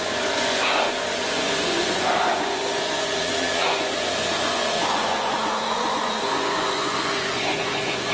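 Pressure washer wand spraying a steady high-pressure jet of water onto a car's door and lower sill to blast off caked dirt, a continuous hiss with a steady hum beneath it.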